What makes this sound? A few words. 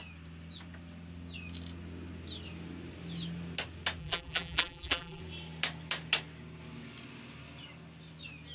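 bamboo windmill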